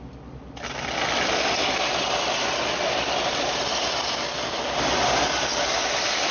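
1925 Märklin ECE 65 gauge 1 high-voltage locomotive starting up about half a second in, then running steadily: the even mechanical whir and rattle of its motor, gears and wheels on the metal track.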